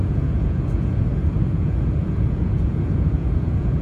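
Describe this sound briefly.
Steady cabin noise of a Boeing 747-400 with Rolls-Royce RB211 engines on final approach, heard from a window seat over the wing: a deep, constant rumble of engines and airflow over the fully extended flaps.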